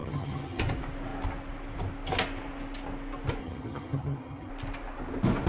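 Ice hockey rink sound: a steady hum under scattered sharp clacks of sticks and puck on the ice, with two louder knocks in quick succession near the end.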